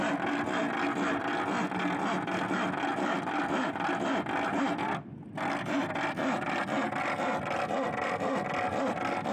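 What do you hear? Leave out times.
Rapid, continuous metallic rattling and scraping of a thin iron rod worked against a rusty curved sheet of metal held in shallow water.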